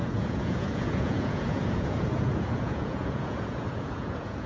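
Ocean surf breaking against the rocks and washing up the sand, a steady rush of water noise.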